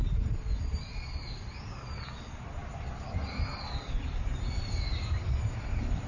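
A steady, high-pitched chorus of insects chirring, with short arched chirps repeating every second or so and a low rumble underneath.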